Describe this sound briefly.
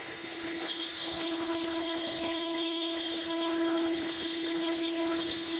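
Twin routing spindles of an AXYZ 4010 CNC router running and cutting sheet material: a steady motor hum over a broad cutting and rushing noise.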